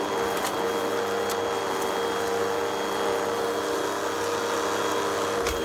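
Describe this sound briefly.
Vacuum cleaner with a brushroll running on carpet with a steady hum, pushed back and forth through a pile of dust and debris.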